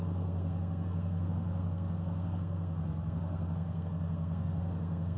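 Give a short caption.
Dually pickup truck's engine heard from inside the cab, cruising at a steady speed with a deep, even drone through its new fiberglass-packed mufflers and leak-free headers.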